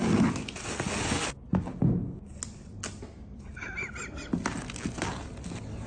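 Tear strip ripped along a cardboard shipping box: a long tearing sound for about two seconds, with a thud near its start. A few knocks follow as the box is handled, then plastic shrink wrap on the phone box is cut and peeled off with crackling and rustling.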